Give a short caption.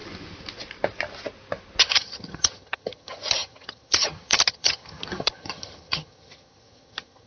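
Crinkling, crackling handling noise.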